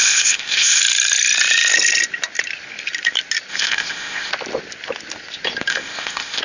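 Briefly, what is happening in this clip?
Scraping and squeaking of a PVC pipe elbow being worked onto a metal roof gutter outlet, in two long stretches.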